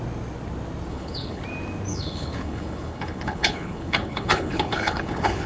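Sharp, irregular metal clicks and clinks from about halfway in, as a PTO driveshaft yoke is worked by hand onto the hay rake's input shaft. Earlier, a bird chirps a few times.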